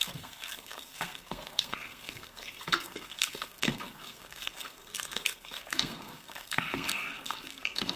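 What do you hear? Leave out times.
Eating and table-handling sounds: chewing, with scattered clicks and knocks of a plate, a fork and an instant-noodle cup being moved and stirred.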